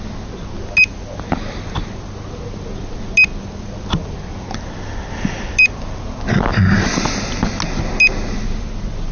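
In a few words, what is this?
alert beep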